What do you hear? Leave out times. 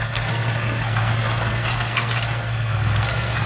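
Diesel engine of a small construction machine running steadily.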